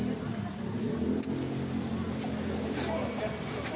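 A steady low engine hum, like a motor vehicle idling, with faint voices in the background.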